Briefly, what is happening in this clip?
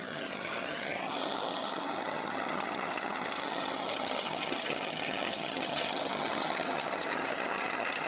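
Handheld gas blowtorch burning with a steady hiss as its flame scorches a bell pepper's skin, the tone of the hiss sweeping up and down as the flame is moved over the pepper, with small crackling clicks throughout.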